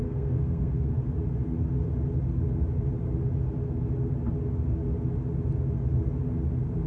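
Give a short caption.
Cabin sound of an ATR-72's turboprop engine and propeller running while the aircraft taxis, heard from a window seat beside the propeller: a steady drone with several humming tones over a deep rumble.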